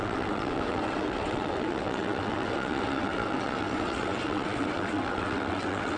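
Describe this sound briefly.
Intermodal freight train passing close by at speed: a steady, loud rumble of container wagons' wheels running over the rails.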